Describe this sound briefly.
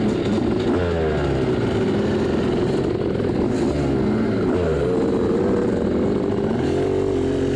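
Dirt bike engine running loud, revving up and down through the gears.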